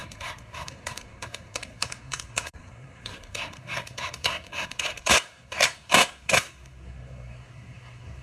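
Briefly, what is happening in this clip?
Cordless power driver driving screws through a steel bracket into the board.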